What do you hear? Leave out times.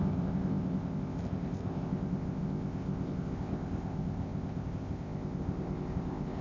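Tour boat's engine running steadily with a low hum.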